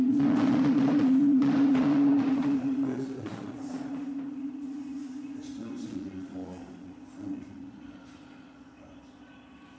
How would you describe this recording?
Sounds from audio and video installations from the Cold Coast Archive project, featuring the Svalbard global Seed Vault (with background Center ambience).